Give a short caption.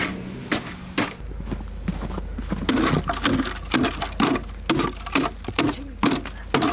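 Snow shovel scraping and chopping packed snow off a Boss XT snowplow blade, in quick repeated strokes.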